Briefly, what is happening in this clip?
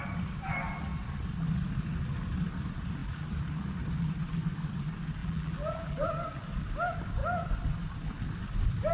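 Beagles baying at a distance in runs of three or four short barks: the pack is on a rabbit's track. A steady low rumble of wind on the microphone runs underneath.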